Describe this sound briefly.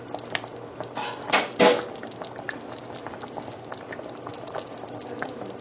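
Thick mango guruma sauce simmering in a pot, its bubbles making small irregular pops.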